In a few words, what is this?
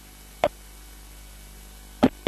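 whistle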